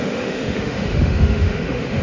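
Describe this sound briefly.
Canister camp stove's gas burner hissing while wind buffets the microphone in gusty low rumbles.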